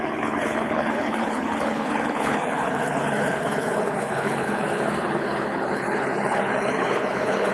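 Steady engine drone with several steady tones over a rush of noise, holding level throughout.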